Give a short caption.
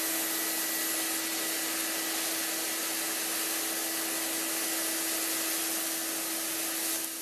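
Vacuum cleaner switched on, its motor spinning up with a short rise in pitch to a steady whine and rushing air, drawing through a hose and cyclone dust separator as the nozzle sucks up floor debris.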